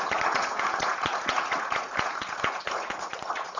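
Small audience applauding, many hands clapping together, thinning out toward the end.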